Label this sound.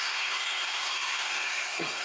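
angle grinder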